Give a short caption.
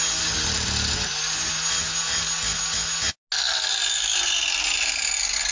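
Angle grinder running steadily with a high whine as it grinds the head off a bolt.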